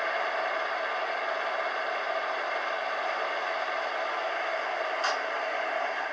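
Sound decoder of a Roco model of the DR class 118 diesel locomotive playing the diesel engine's idle sound through its small speaker: a steady whirring drone. A brief sharp sound comes about five seconds in, and the drone begins to fade near the end.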